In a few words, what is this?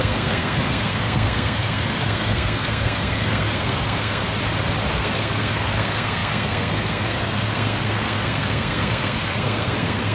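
rain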